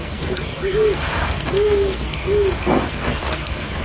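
An owl hooting faintly: four short hoots, each rising and falling, spaced well under a second apart, with two faint rustles in between.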